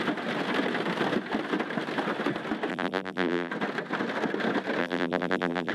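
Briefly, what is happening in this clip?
Large hail and heavy rain pounding on an airliner's fuselage and windows, heard from inside the cabin as a loud, continuous clatter of dense rapid impacts over a steady roar. The hail is large enough to dent and damage the aircraft.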